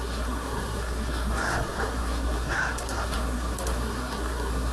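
Computer mouse clicking a few times, sharp and light, about three and four seconds in, over a steady low hum, with two short soft rustling noises just before.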